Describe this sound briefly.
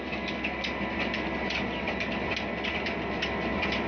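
An old diesel-driven flour mill's line shaft, spoked pulleys and flat belts running.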